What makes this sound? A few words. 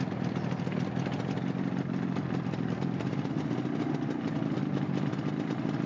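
motorcycle engine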